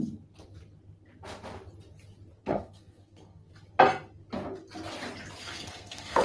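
A few knocks of dishes being handled, the loudest about three and a half seconds in, then a kitchen tap starts running water into a bowl about four and a half seconds in and keeps running.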